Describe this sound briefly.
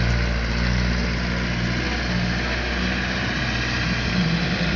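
1948 Bedford bus engine running steadily as the bus drives slowly across a gravel yard and comes up toward the microphone.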